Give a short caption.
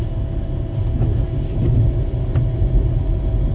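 Car driving slowly over a snow-covered road, heard from inside the cabin: an uneven low rumble of tyres and engine, with a faint steady high tone above it.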